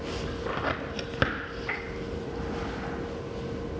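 Soft handling rustles and a sharp click as a PinePhone is picked up in the hand, over a steady faint hum.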